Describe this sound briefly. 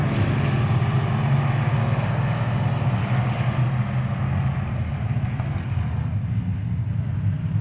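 A pack of dirt-track sportsman race cars running around the oval, their V8 engines overlapping and rising and falling in pitch through the turns and down the straights.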